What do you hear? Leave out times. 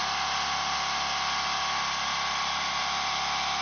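Steady, unchanging machine drone with a constant hiss over it.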